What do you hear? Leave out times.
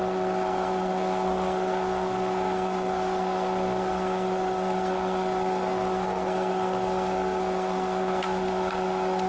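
Tektronix TDS-654C oscilloscope just switched on: its cooling fan spins up.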